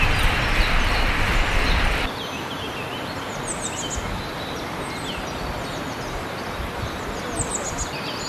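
Low wind rumble on the microphone for about three seconds, cutting off suddenly. Then a quieter outdoor background with small songbirds singing short, high, falling chirps.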